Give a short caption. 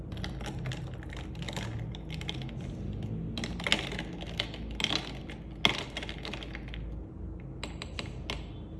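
Ice cubes clinking against a drinking glass as a ceramic spoon stirs an iced latte.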